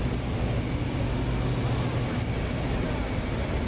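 City street traffic noise, with a large vehicle's engine running close by as a steady low hum that fades away a little over two seconds in.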